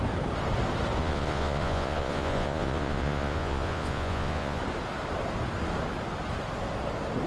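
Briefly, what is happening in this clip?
Ocean surf washing and foaming against a rock ledge, a steady rush of water, with wind buffeting the microphone.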